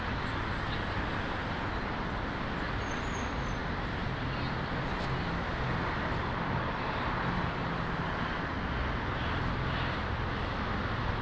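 Steady outdoor city noise: a continuous hiss with a low traffic hum beneath it.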